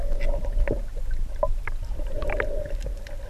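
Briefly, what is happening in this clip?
Muffled underwater sound through a GoPro's waterproof housing: water moving around the case, a low rumble and a steady hum.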